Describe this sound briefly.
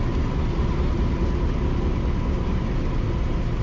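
PHA-20 diesel-electric locomotive engine running steadily.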